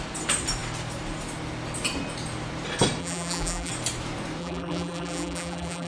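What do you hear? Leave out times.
Metal spoons and dishes clinking and rattling in short flurries.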